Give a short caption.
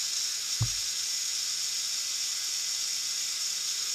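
A steady high-pitched hiss, with a few short low thumps scattered through it.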